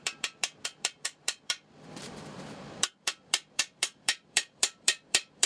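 Hammer blows on a steel bearing driver, rapid and even at about four to five a second, driving a front balance shaft bearing into its bore in a 4G63 cast-iron engine block. The hammering breaks off for about a second, about one and a half seconds in, then resumes.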